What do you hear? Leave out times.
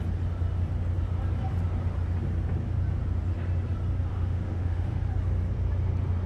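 A steady low mechanical hum, even in level, with faint background noise over it.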